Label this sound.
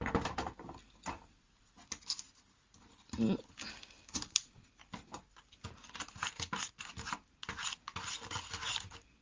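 plastic spoon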